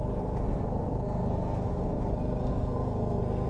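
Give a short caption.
Engine aboard a small outrigger fishing boat running steadily, a loud, even drone that holds the same pitch throughout.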